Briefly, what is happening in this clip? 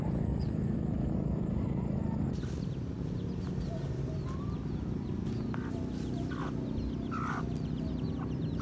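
Chickens clucking, over a steady low rumble.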